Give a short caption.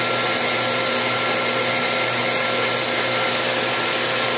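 Hoover Elite Rewind upright vacuum cleaner running on carpet: a steady motor hum with a high whine.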